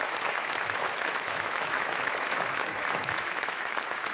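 Large audience applauding, dense steady clapping of many hands.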